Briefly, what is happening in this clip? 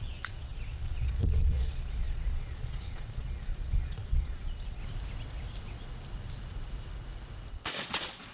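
Outdoor field ambience: a steady high insect drone with scattered bird chirps over a low rumble on the microphone.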